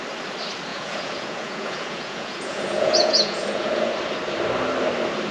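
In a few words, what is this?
outdoor ambience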